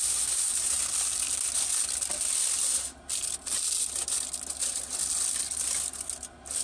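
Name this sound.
crinkling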